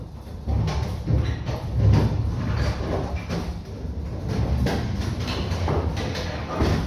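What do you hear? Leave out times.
Hand pallet jack clanking and rolling across the wooden floor of a box-truck trailer, with repeated knocks and rattles over a steady low rumble.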